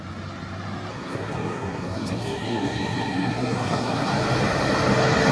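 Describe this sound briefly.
A motor vehicle's engine and tyres drawing nearer, growing steadily louder.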